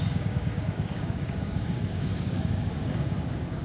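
Steady low rumble of motor vehicle engines, heavy and even, with no distinct pitch.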